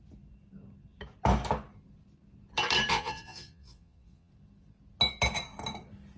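Kitchen dishes clinking as they are handled: three short bursts of knocks and clinks, the first with a dull thump and the later two with brief ringing.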